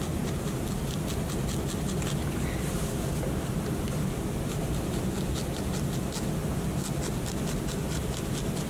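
Barbed felting needle stabbing through wool roving into a foam pad: a run of faint, scratchy pokes, a few a second and unevenly spaced.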